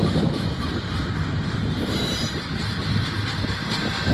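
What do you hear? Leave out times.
Loaded double-stack container train of well cars rolling past at close range: a continuous rumble of steel wheels on the rails.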